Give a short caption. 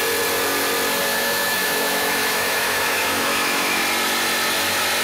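Corded Skil jigsaw cutting a circular hole in a plastic cooler lid. It runs in three goes.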